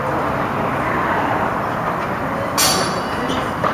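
A single sharp clack of sparring longswords meeting, about two and a half seconds in, over a steady background rumble.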